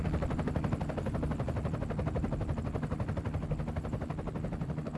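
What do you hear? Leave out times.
Helicopter rotor beating rapidly and evenly over a steady low drone, growing gradually fainter as it moves away.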